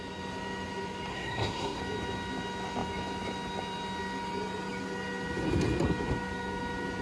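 A machine running steadily, its hum carrying several constant whining tones. There are a few light clicks about two seconds in and a brief rustle and clatter of plastic face-shield parts being handled about six seconds in.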